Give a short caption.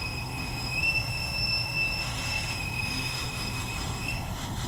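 Boatswain's pipe (bosun's call) piping the side, the naval honour for an officer departing through the side boys.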